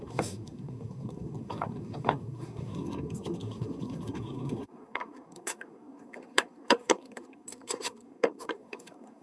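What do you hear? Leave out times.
Small hand-tool sounds on steel: a needle file scraping a Galil rifle bolt's locking lug in short strokes, taking down the bright contact marks to fit the bolt to its receiver, with scattered clicks as the parts are handled.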